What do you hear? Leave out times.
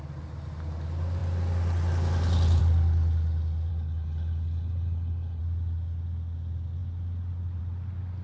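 Cars pulling out one after another, engines running and swelling as each passes close.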